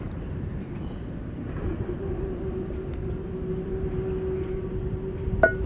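Steady low rumbling noise with a faint held hum, then one sharp knock with a short metallic ring near the end as the wooden stirring stick strikes the metal pot of boiling soap.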